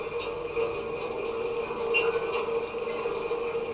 Urban, Slovenia - rain on church lightning rod
rain falls and gutters resonate through a lighting rod attached to a small church on the hill in urban. recorded with contact microphones.
Maribor, Slovenia, 1 September 2012